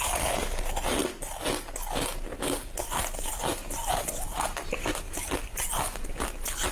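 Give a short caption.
Crushed ice being chewed and crunched in the mouth: a continuous run of rapid, sharp crunches and crackles.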